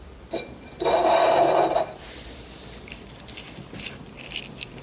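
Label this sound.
chocolates on dish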